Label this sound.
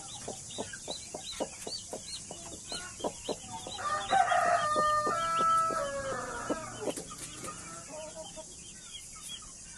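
chickens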